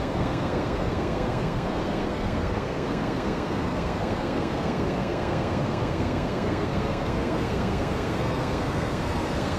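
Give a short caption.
Steady rush of the Housatonic River pouring over a low dam and churning white through the rocks below, an even, unbroken roar of falling water.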